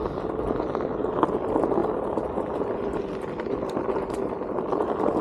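Onewheel GT S-series hub motor whining steadily as it climbs, the pitch dipping slightly midway, over the tyre crunching and crackling on a dirt trail with small stones clicking.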